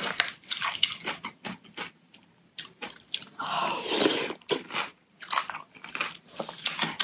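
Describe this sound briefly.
Close-miked eating of naengmyeon, Korean cold noodles in broth: irregular slurps and chewing with some crunching, a few louder slurps standing out.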